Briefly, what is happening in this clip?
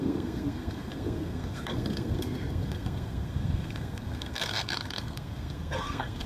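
Wind rumbling on the microphone over an open lawn, with faint distant voices.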